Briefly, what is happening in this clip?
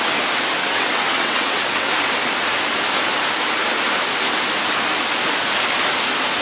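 Steady rushing of a cascading waterfall pouring down stepped rock ledges into a pool.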